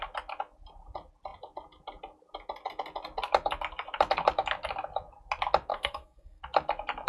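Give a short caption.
Typing on a computer keyboard: bursts of rapid key clicks with short pauses between them.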